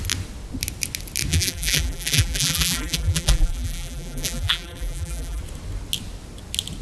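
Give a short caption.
Velcro hook-and-loop strips ripping apart in crackly bursts as halves of wooden toy fruit and vegetables are pulled off each other.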